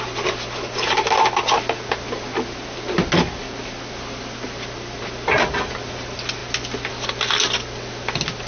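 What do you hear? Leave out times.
Scattered clicks, taps and light clatter of small hard objects being handled on a workbench.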